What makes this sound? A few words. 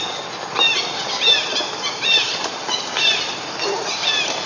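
bird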